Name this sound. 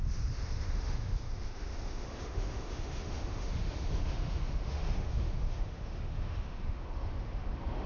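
propeller plane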